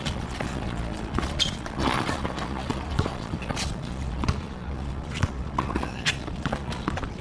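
Tennis balls being struck by racquets and bouncing on a hard court: a string of sharp, irregular pops, the loudest about two and a half seconds in, with scattered footsteps.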